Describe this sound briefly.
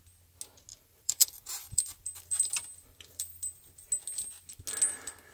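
Trygg studded steel tractor tire chains clinking and jangling as the links are pulled and hooked together by hand on the tire, in short, irregular metallic clinks.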